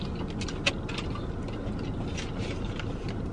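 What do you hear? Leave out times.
Chewing and small mouth clicks over a low steady car-cabin hum.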